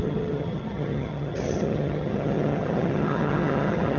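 Keikyu New 1000 series train with a Siemens GTO inverter ('Doremifa inverter') running at speed. Wheels and rails rumble under a thin traction-motor whine that rises slowly in pitch, with a short hiss about one and a half seconds in. The running noise grows louder about three seconds in as the train enters a tunnel.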